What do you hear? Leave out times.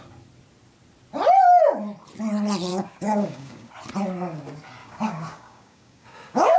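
Small dog growling in bouts while it rolls and rubs itself on the carpet, excited after a bath, broken by about five loud, short, high barks.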